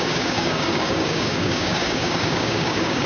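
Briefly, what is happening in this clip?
Open-top freight wagons rolling past close by at speed: a steady, loud rumble of wheels on rail with clickety-clack over the rail joints and a few brief, faint wheel squeals.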